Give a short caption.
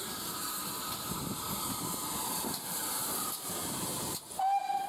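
GWR Manor class 4-6-0 steam locomotive moving past at close range, a steady hiss of steam growing louder as it nears.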